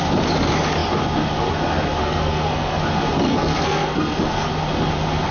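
Electric tram running along the line, heard from on board: a steady low rumble of wheels on rails with a continuous motor hum that shifts slightly higher in pitch near the end.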